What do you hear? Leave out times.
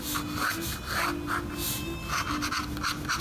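Fountain pen nib scratching on sketchbook paper. Scattered short strokes come first.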